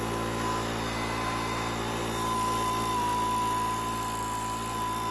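Makita 26cc four-stroke handheld leaf blower running at a steady speed, its engine note under a steady high whine.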